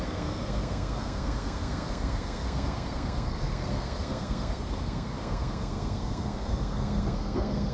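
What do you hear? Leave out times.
Steady low rumble of road traffic with a constant background hiss.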